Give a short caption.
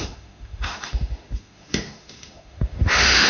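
Handling sounds as slices of garlic bread are laid on a plate of risotto: soft taps and knocks.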